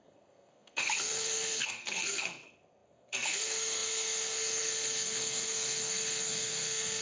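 Small power drilling attachment's motor spinning a drill chuck at high speed, drilling a hole into metal on a lathe. It runs for about a second and a half and stops, then starts again a moment later and runs steadily with a high whine.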